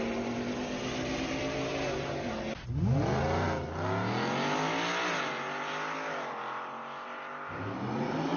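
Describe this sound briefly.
A Whipple-supercharged Ford F-150 5.0 V8 making full-throttle runs.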